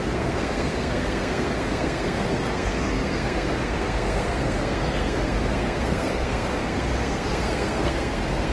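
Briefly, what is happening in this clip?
The Isar river rushing over stony shallows, a steady noise of flowing water, with faint short bird chirps here and there.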